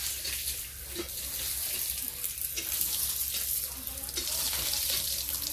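Water gushing from a hand pump's spout and splashing onto a concrete platform as the pump handle is worked, a steady rushing splash.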